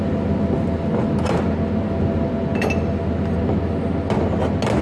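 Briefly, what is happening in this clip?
Steel hinge parts, a machined sleeve and a flat bar tab, knocking and clinking on a steel workbench as they are handled into position: a handful of short metallic knocks.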